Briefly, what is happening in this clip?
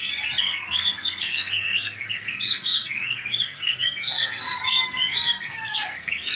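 A dense chorus of many birds chirping at once: short, high, rapid calls overlapping throughout, with a few lower calls mixed in now and then.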